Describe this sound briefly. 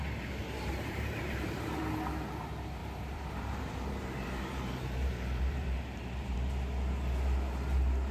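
Road traffic passing a roadside: cars, a pickup and motorcycles.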